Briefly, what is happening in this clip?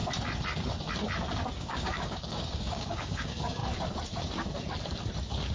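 A flock of chickens feeding on scattered wheat, clucking as they peck, with many short taps from their beaks against the ground.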